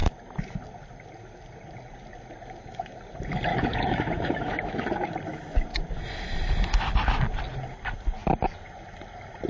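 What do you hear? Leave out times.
Scuba regulator breathing heard underwater.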